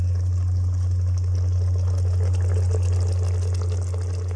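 Beef keema with peas gently simmering in an electric rice cooker pot: a fine, steady crackling bubble over a constant low hum.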